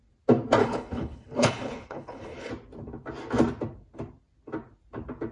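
Spice jars and containers being moved about and set down in a kitchen cabinet: a run of irregular knocks, clatters and short scrapes.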